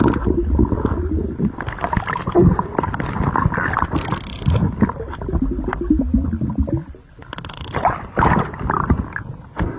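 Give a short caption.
Sea water splashing and gurgling in irregular bursts and swells.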